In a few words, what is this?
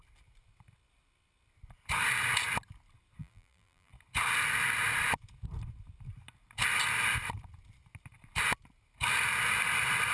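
water hose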